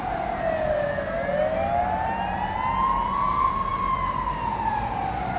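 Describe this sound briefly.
Emergency vehicle siren on a slow wail.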